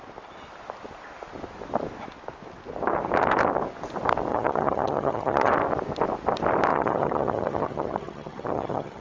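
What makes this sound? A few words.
wind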